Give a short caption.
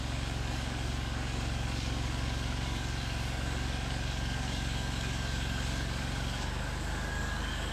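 Small engine of a Hud-Son portable bandsaw mill running steadily under load as its band blade saws lengthwise through a cherry log.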